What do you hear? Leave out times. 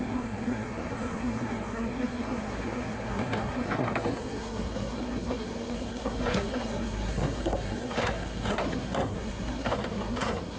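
Hidromek backhoe loader's diesel engine running steadily while the bucket digs in a muddy pond bed.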